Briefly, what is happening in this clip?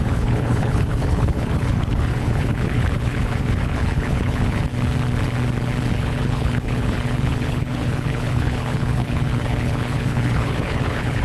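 Hexacopter's six motors and propellers running steadily in flight, a constant multi-pitched whir heard close up from the drone's own onboard camera.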